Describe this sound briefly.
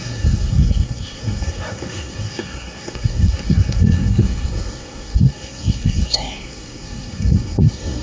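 Outdoor forest ambience: a steady high-pitched drone with faint scattered calls.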